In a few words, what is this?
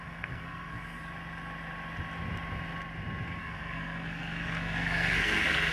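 engine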